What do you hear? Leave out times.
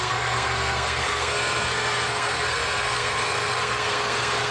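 Electric circular saw running and cutting phenolic board, a loud steady whine and rasp of blade in the board, changing abruptly a few times between cuts.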